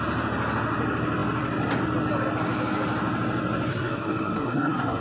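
Steady, loud rumbling noise around a large fire, with a constant engine-like hum running through it.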